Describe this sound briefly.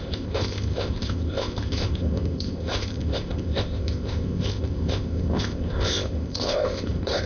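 A person chewing a mouthful of Thai spicy noodle salad close to the microphone, with wet chewing throughout.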